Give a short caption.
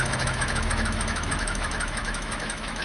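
Fowler 1PA stationary engine being turned over by a generator working as its starter motor.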